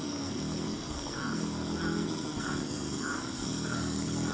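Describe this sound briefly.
Steady chorus of insects such as crickets.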